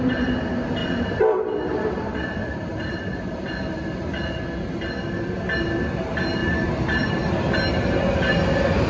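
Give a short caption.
Amtrak Siemens ACS-64 electric locomotive arriving at the platform, its running sound growing louder.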